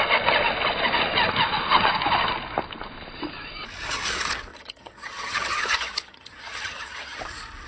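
Small RC rock bouncer's twin electric drive motors whining, rising and falling in pitch with the throttle, while its tyres and chassis clatter over loose river stones. A little over three and a half seconds in it turns quieter, mostly scattered knocks and clicks of stones with a fainter motor whine.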